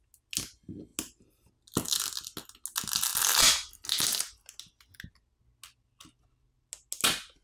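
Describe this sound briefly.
Battery adhesive crackling and tearing as a OnePlus Nord 5's battery is pried out of its frame with its pull tab: scattered small clicks.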